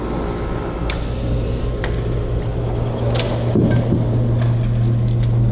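A steady low hum, with a few sharp clicks and a muffled knock as a door is opened and shut.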